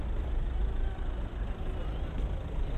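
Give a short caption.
City street traffic: cars driving past close by, a steady low rumble of engines and tyres.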